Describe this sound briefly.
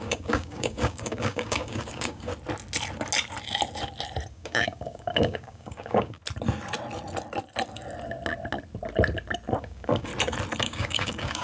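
Close-miked crunching and chewing of crispy soy-honey-glazed fried chicken (CJ Gourmet Sobaba chicken), whose sauce coating is itself crisp. There are many sharp crunches in quick succession.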